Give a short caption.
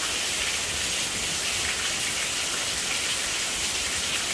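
Steady rain falling, an even, unbroken hiss with no let-up and no single drops or thunder standing out.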